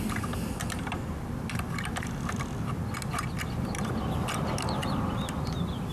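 Light, irregular clicks and taps from a small plastic toy garbage cart being handled and set down by hand behind a 1:34 scale model garbage truck, over a steady low background noise.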